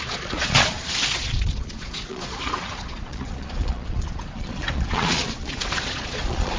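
Asian elephant splashing and spraying muddy water with its trunk, with two louder splashes, about a second in and about five seconds in, and water trickling between them.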